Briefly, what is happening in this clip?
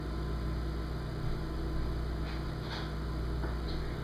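A steady low electrical hum, with a few faint clicks and soft knocks scattered through it.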